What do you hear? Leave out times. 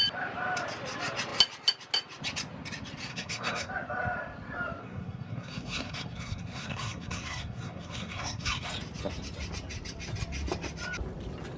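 Scattered light clicks and scrapes as a steel bearing ring and forge tools are handled.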